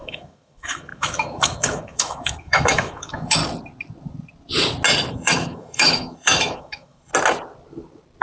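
Pipe wrench working threaded galvanized steel and brass pipe fittings: a run of sharp metal clicks and scrapes, about two a second, loudest in the second half.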